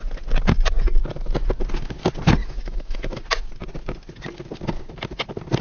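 Irregular clicks, taps and knocks of a screwdriver and hands working the screws and plastic trim of a tractor cab's floor access panel.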